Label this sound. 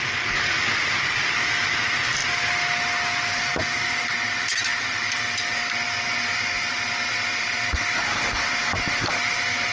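boiler room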